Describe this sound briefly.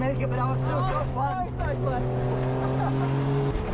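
Toyota JZX100 Chaser's straight-six engine, heard from inside the cabin, revving up and down again and again through a drift run.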